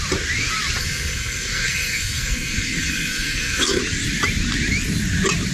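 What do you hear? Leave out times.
Wood fire burning under a kettle.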